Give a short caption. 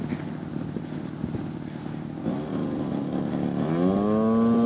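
Radio-controlled model airplane engine running at low throttle with a couple of short blips.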